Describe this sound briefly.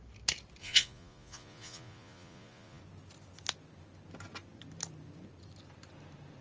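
Irregular sharp clicks and snips of a small metal hand tool and screw clamp being worked on thin split-flap cards, sometimes singly and sometimes in quick pairs.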